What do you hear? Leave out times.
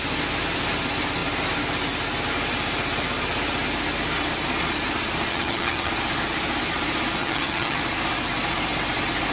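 Vertical band saw running and sawing lengthwise through a large mahogany log: a steady, even machine noise with a few high-pitched tones held over it, unchanging throughout.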